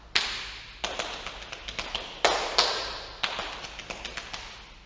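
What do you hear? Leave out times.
Body-percussion rhythm played by one person: hands slapping the thighs and clapping, sharp hits in a repeating pattern with lighter taps between the strong beats. The loudest hits ring briefly in the large, hard-floored room.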